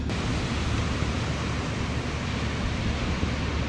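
Wind buffeting the microphone over sea surf washing onto the beach: a steady rushing hiss with a low rumble. The hiss suddenly grows fuller a moment in.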